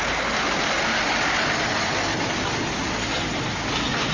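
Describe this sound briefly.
Heavy diesel trucks passing close by on a busy road, container tractor-trailers and a tow truck among them: engines running and tyres rolling, loud and steady.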